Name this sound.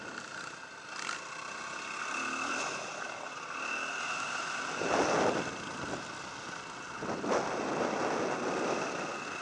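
motorcycle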